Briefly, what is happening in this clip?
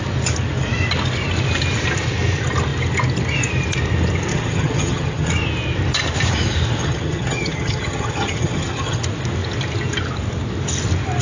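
Rice being tipped into a large aluminium pot of broth for pulao: soft splashing and dripping of liquid, with a few sharp knocks.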